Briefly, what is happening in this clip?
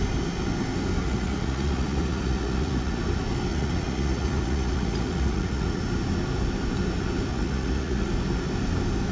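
Oil-fired boiler's burner running steadily, its motor and fuel pump giving an even, unbroken low roar with a steady hum.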